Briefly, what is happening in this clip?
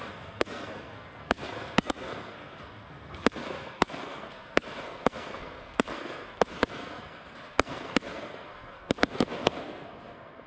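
Aerial fireworks shells launching and bursting in quick succession: a steady stream of sharp bangs with a crackling hiss between them.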